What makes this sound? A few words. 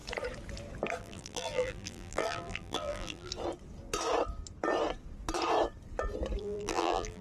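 frying oil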